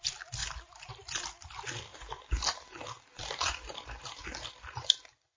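Balloon whisk beating egg yolks and sugar in a glass bowl, its wires clicking and scraping against the glass in a quick, irregular run of strokes that stops about five seconds in.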